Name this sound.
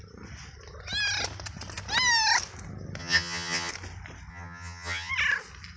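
cat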